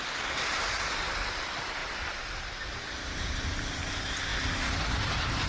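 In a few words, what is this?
wind noise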